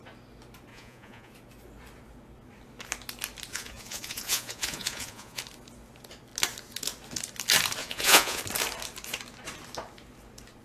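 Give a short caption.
Foil wrapper of a Prizm football card pack being torn open and crinkled by hand, after a few light clicks of cards being handled.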